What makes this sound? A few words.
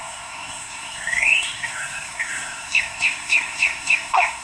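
turkey call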